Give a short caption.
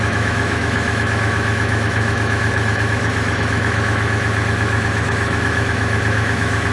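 Kubota M4900 tractor's diesel engine idling steadily.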